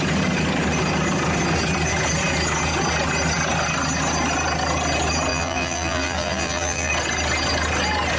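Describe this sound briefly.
Bore well drilling rig running steadily: a constant heavy engine drone with a broad rattling noise from the drilling over it.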